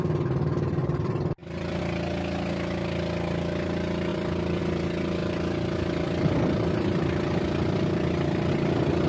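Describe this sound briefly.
Motorized outrigger boat's engine running steadily under way, with wind and water noise.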